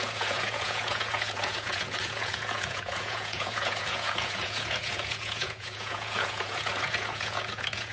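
Hand whisk beating milk, water and sugar in a bowl, a steady rapid sloshing that dissolves the sugar.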